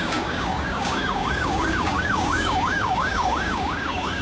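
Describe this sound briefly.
Vehicle siren wailing fast.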